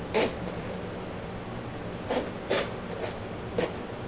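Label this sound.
human vocal sounds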